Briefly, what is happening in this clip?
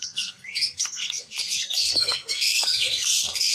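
A flock of African lovebirds, peach-faced and Fischer's, chattering with dense, high-pitched chirps.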